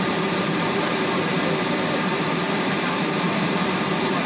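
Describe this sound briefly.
Steady cabin noise inside a Boeing 757 airliner while taxiing: engines at idle and the cabin air system give an even hum and hiss with a few faint steady tones.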